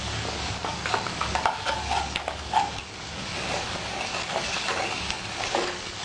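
A spoon stirring thick onion-and-spice masala paste in a steel pan, scraping and clicking irregularly against the pan, over a light sizzle of the frying oil.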